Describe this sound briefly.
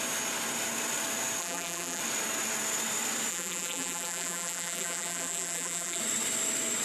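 Claas Jaguar 965 forage harvester running under load as it chops maize, a steady engine drone mixed with a tractor running alongside.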